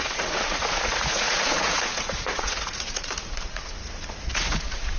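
Dry banana leaves and stalk sheaths rustling and crackling, with scattered small cracks and one sharp loud crack about four and a half seconds in.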